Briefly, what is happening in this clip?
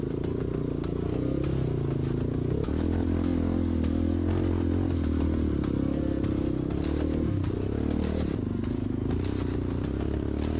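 Honda CRF150 dirt bike's single-cylinder four-stroke engine running under load.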